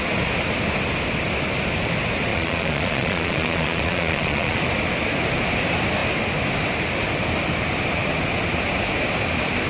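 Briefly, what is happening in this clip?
White-water river rapids rushing over boulders: a steady, unbroken sound of fast-running water.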